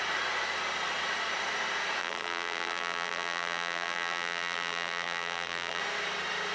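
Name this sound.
motorcycle engine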